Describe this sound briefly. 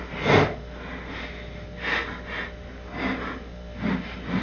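Screwdriver and hand handling noises as the mini freezer's vented rear cover panel is fastened back on: about five short sounds over a steady low hum.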